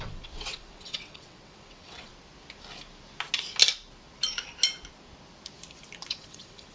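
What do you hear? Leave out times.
A hand-held dough cutter slicing a thin sheet of dough into strips on a work surface: a run of short, irregular clicks and taps as the blade meets the board.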